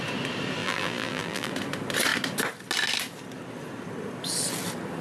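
Hands handling a plastic-packaged iPhone 4 phone case: a few clicks, then a burst of crackling and rustling about two to three seconds in, the loudest part, and a brief hiss near the end.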